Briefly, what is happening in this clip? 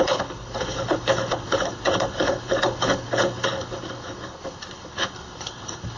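Light clicking and ticking from a nut driver backing out a TV's chassis screws, with tool and hand contact on the plastic back cabinet.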